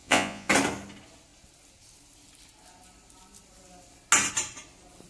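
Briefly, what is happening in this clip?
Metal spoon clinking against a steel bowl while scooping out radish stuffing.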